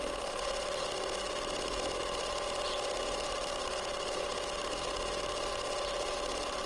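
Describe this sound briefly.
Small DC electric water pump running with a steady, even whine, pumping water through a clear plastic tube.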